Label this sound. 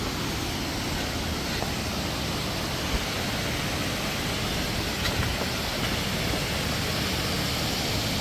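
waterfall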